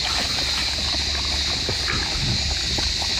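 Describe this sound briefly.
A steady high-pitched drone over a low wind-like rumble, with faint scattered small clicks.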